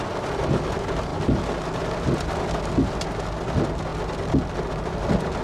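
Heavy rain pouring down with a steady hiss, with a soft low thump about every three quarters of a second.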